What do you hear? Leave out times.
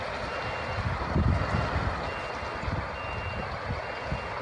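Heavy-haulage diesel tractor unit rumbling as it hauls a heavily loaded drawbar trailer slowly away, with a few louder low surges. Over it a warning beeper sounds a steady string of short high beeps.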